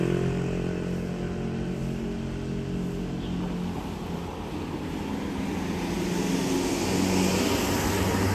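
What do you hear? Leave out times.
Road traffic.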